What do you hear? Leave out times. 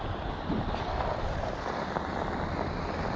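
Onewheel's single tyre rolling over a desert gravel trail: a continuous crunching, rumbling noise.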